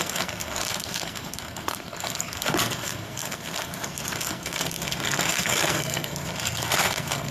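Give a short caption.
Plastic courier pouch and product packaging crinkling and crackling as they are handled and pulled open.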